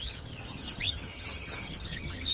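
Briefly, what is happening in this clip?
Canaries chirping: a steady stream of short, high chirps, with now and then a lower sliding whistle.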